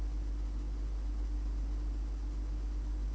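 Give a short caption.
A steady low rumbling hum with a faint hiss, unchanging in level.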